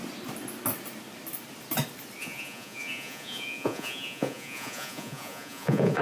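Lawn mower tire being pried off its metal rim with a screwdriver: sharp clicks of the screwdriver on the rim, a run of short high squeaks from the rubber bead in the middle, and a louder clatter near the end.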